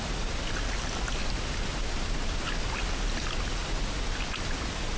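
Water sloshing against a boat's hull, with scattered small splashes and drips where a hand holds a fish in the water alongside, over a steady low rumble.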